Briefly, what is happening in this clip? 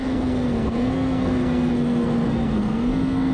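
Onboard sound of a BMW S1000RR inline-four sportbike ridden hard on a racetrack. The engine note climbs in pitch through long pulls and drops with gear changes and off-throttle moments, over heavy wind rush on the camera microphone.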